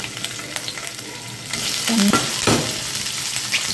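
Paneer cubes sizzling in hot oil in a stainless steel frying pan as more cubes are dropped in. The sizzle grows louder about one and a half seconds in, with a few light clicks and one sharp knock shortly after.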